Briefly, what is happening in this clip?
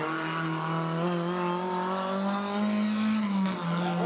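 Rally car engine running hard at high revs.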